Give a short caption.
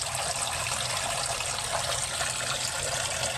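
Water from a pump-fed pipe pouring into a tank of water, a steady splashing and gushing.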